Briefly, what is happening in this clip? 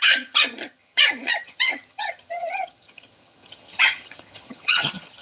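Shiba Inu puppy barking at its mother in repeated bursts of quick, high-pitched yaps, demanding the dental chew she is gnawing.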